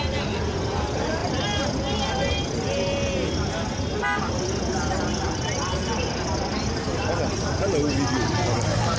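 Busy road-junction traffic and crowd noise, with vehicles running and people talking. A car horn gives one short toot about four seconds in.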